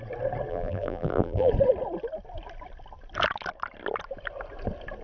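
Muffled underwater sound of pool water heard through a submerged camera: churning and bubbling, loudest a couple of seconds in, with a sharper burst of bubbling about three and a half seconds in.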